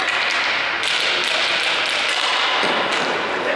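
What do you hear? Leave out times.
Ball hockey play.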